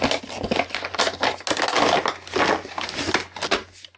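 A cardboard accessory box being opened and handled, with a dense, irregular run of crinkling and scraping from its packaging.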